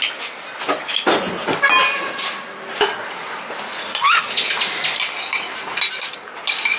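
A metal spoon scraping and clinking on china plates as diced vegetables and cheese cubes are pushed off into a glass bowl. The clicks and knocks are scattered and irregular, and one clink rings on briefly about one and a half seconds in.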